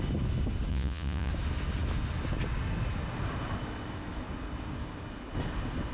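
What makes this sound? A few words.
train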